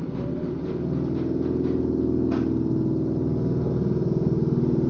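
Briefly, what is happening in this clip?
Electric train pulling away from a station.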